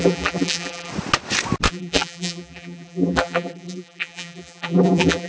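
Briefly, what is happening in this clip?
A blade chopping at the base of a standing bamboo pole.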